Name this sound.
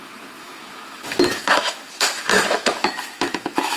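dishes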